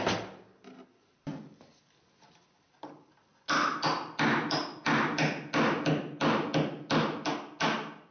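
Hammer blows on a hand plane's wooden tote held on a wooden workbench. A single loud strike opens it and a few lighter, scattered knocks follow. Then comes a steady run of about a dozen sharp blows, roughly three a second, stopping shortly before the end.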